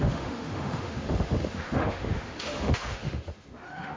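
Tornado winds and heavy rain, with a run of loud bangs and thuds as debris is flung about, and gusts of hissing wind about three and four seconds in.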